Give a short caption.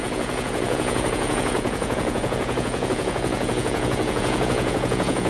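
Helicopter running, its rotor chopping in a fast, even pulse under a thin steady high whine.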